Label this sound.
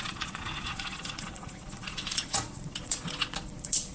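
ice cubes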